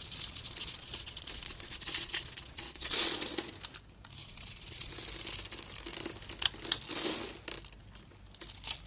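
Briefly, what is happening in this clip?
Snap-off utility knife blade slicing through a grid-scored bar of dry soap, the small cubes crunching and crackling off in repeated short strokes.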